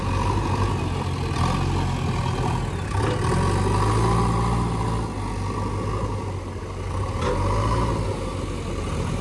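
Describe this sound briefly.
JCB 3DX backhoe loader's diesel engine working at close range, its revs rising and falling again and again as the front loader bucket is driven into a heap of soil.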